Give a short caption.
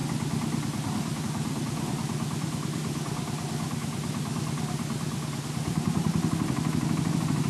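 Small farm tractor's engine running at low speed as it tows a loaded trailer, heard faintly as an even pulsing chug.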